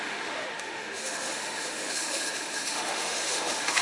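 Wooden stir stick scraping around inside a paper cup of latte, a rasping scrape from about a second in. Just before the end, a single sharp click.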